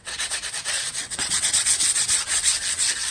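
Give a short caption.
Sandpaper rubbing fast back and forth along the edge of a thermocol (expanded polystyrene foam) wing, rounding it off.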